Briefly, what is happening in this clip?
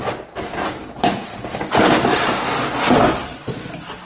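A cardboard retail box being opened by hand: the lid and flaps rubbing, scraping and knocking in a string of short bursts.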